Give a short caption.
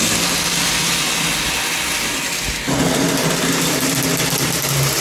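Kato N-scale Union Pacific Big Boy model locomotive running on the layout track: the small motor and gears whir steadily.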